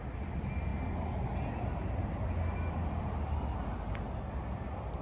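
Steady low outdoor background rumble, with a faint click about three-quarters of the way in.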